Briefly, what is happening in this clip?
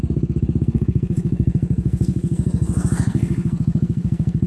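Yamaha Aerox 155's single-cylinder four-stroke engine idling through a Krace aftermarket racing exhaust: a steady, even throb from the silencer.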